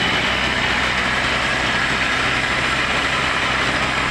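Engine of a self-propelled coconut husk shredder (cocopeat maker) running steadily under load, driving the shredder as husks are fed in.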